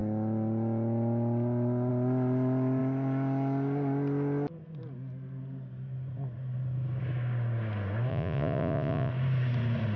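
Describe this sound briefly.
BMW E36 saloon's engine revving hard, its pitch climbing and dropping back over and over as the car is driven hard around a tight course, with a hiss of tyres scrubbing at times. The sound breaks off abruptly a few times.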